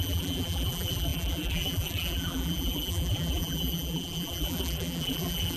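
Steady high-pitched insect drone from tropical woodland over a low background rumble, with a few faint chirps about one and a half seconds in.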